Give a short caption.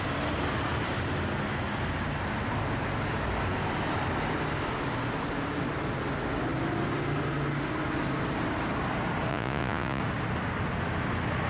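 Steady street traffic noise from passing cars, swelling and easing slowly.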